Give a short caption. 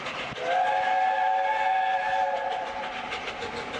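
LNER A4 Pacific steam locomotive 60007 'Sir Nigel Gresley' working a passenger train, its exhaust and the wheels on the rails running steadily.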